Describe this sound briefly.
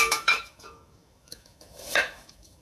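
Kitchen knife chopping a red onion on a wooden chopping board.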